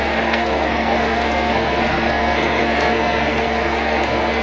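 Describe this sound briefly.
Tow truck engine running steadily to drive its winch as it slowly pulls an overturned pickup up an embankment. It is an even, unchanging hum with a fixed pitch.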